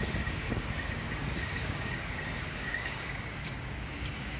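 Steady outdoor rumble and hiss of wind and road traffic, with a faint, steady high tone running through it.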